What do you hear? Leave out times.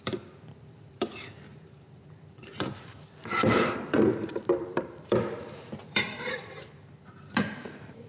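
Spoon knocking and scraping against a saucepan and a plastic blender jar as cooked broccoli is scooped across: a string of scattered knocks and clinks, one of them ringing briefly.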